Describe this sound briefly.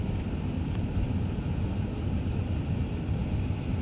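Cabin noise inside an Airbus A380 taxiing: a steady low rumble from the engines at taxi power and the airframe rolling on the taxiway, with a few faint clicks.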